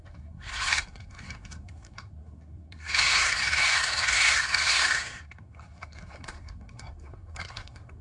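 Hands rubbing and scraping against a hard plastic toy with gear-shaped wheels: a short scrape about half a second in, then a louder one lasting a couple of seconds from about two and a half seconds in, with light plastic clicks between.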